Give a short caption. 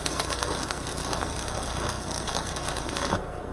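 Electric arc welding a stack of steel plates and file pieces together.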